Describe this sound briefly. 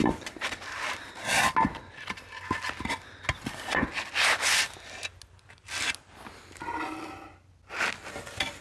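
Scattered short knocks and brief scraping rubs, irregular and moderately quiet, as gloved hands handle and tap old autoclaved aerated concrete blocks.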